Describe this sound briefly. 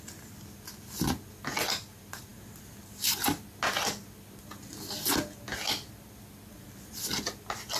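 Paper postcards being handled one by one, slid off a stack and laid on a pile.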